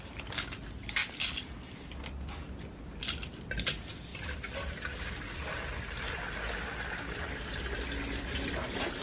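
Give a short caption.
Hard harp snail shells clattering against each other and a plastic colander as they are lifted out of water and dropped in, with dripping and splashing, in irregular knocks.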